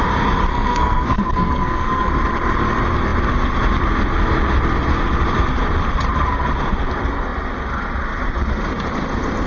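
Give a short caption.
Go-kart engine running at racing speed, its pitch rising and falling in long sweeps as the throttle is opened on the straights and eased for the corners, with a constant low rumble underneath.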